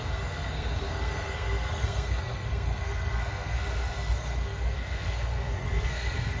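Jet engines of an Air China twin-engine widebody airliner running with a steady low rumble as it rolls out along the runway after landing, with a faint high engine whine.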